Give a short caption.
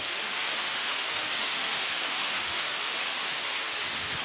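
Heavy rain pouring steadily: a dense, even hiss of downpour.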